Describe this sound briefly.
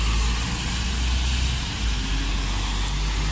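Road traffic on a wet street: a London bus's diesel engine rumbling as it pulls past close by, under a steady hiss of tyres on the wet road.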